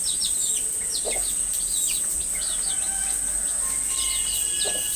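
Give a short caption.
Aseel chickens pecking grain off a concrete floor: sharp pecking taps.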